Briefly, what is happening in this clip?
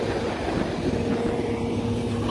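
Tractor engine running steadily at an even pitch, pulling a disc harrow through a standing soybean crop.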